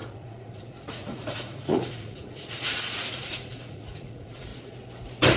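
Indoor room tone with a steady low hum and a few scattered soft knocks and rustles, the loudest a sharp knock near the end.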